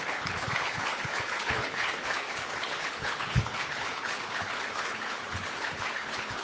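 Audience applauding: steady clapping from many hands that cuts off abruptly near the end.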